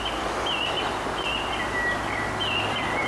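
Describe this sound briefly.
A small songbird calling.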